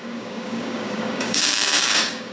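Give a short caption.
Two short bursts of wire-feed welding, tack welds on new steel bumper tubing, each a loud even hiss that starts and stops sharply.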